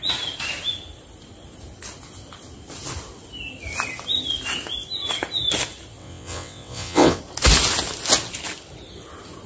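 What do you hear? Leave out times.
Footsteps and rustling in dry leaf litter while a dead log is handled, with repeated short, falling bird chirps.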